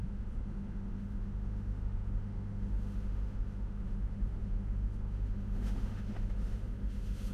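Diesel generator running on an adjacent track: a steady, unchanging low hum.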